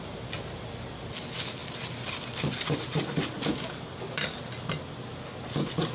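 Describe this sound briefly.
Dishes and a metal wire rack knocking and clattering on a stainless-steel counter.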